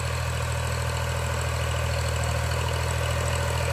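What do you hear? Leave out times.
Ford 3600 tractor's three-cylinder diesel engine running steadily as the tractor drives across tilled ground.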